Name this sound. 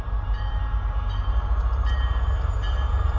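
crossing bell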